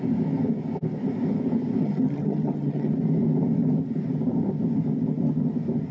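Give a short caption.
Steady rumble of a heritage train's carriages running slowly along the track.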